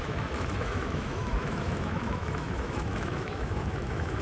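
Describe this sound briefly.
SpeedSavage S11 electric scooter rolling over brick-paved streets.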